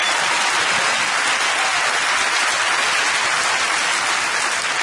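A large congregation applauding in a big hall: dense, steady clapping that starts to die down near the end.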